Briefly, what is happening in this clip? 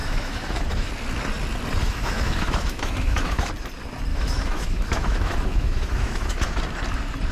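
Mountain bike ridden fast downhill over rocky trail, with a steady low wind rush on the camera microphone. Over it come frequent rattles and knocks from the tyres and frame striking rock.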